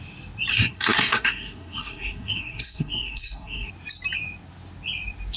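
A quick run of computer keyboard keystrokes about a second in, then a few short, high bird chirps.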